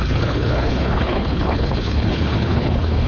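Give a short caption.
Yamaha motorcycle engine running while being ridden at low speed, its pitch shifting in steps, with wind rushing over the microphone.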